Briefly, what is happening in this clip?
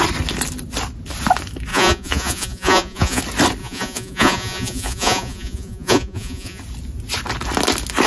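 Hands kneading, squeezing and pressing a fluffy cloud cream slime, which gives off an irregular run of quick crackles and sizzles as the air trapped in it pops. The crackles come in louder clusters now and then as the slime is squashed.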